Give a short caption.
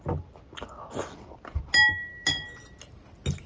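A person eating salad with a fork.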